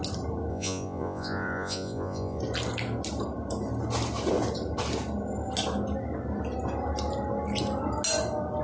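A fork mashing hard-boiled egg whites in a glass bowl: irregular soft clicks of the fork against the glass, with squishing, and one louder clink near the end.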